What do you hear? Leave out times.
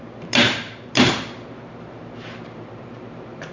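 Pneumatic stapler firing staples through half-inch plywood into wooden corner posts: six sharp shots in three pairs.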